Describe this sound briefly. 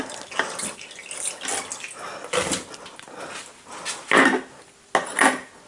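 Hot wort and mashed grain poured from an aluminium stockpot through a mesh strainer into a plastic bucket.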